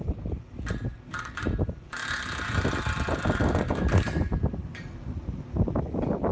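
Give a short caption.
Wind buffeting the microphone in uneven gusts.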